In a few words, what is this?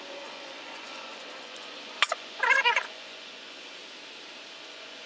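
animal call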